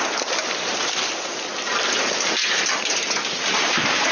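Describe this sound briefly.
Aftermath of a vehicle explosion: dense crackling and pattering of debris and burning fragments raining down.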